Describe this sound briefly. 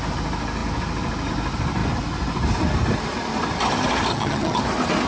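Land Rover Defender 110's diesel engine idling steadily, a low even hum.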